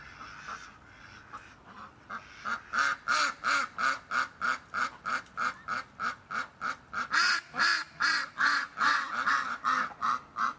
Ouseburn Farm, Ouseburn Rd, Newcastle upon Tyne, United Kingdom - Ducks at Ouseburn Farm
Walking Festival of Sound
13 October 2019
Ducks at Ouseburn Farm
mono recording (saved as Stereo file), DPA4060, Sound Devices MixPre6
Location: Ouseburn Farm
Ouseburn
Newcastle upon Tyne
54.975419, -1.590951
North East England, England, United Kingdom, 13 October 2019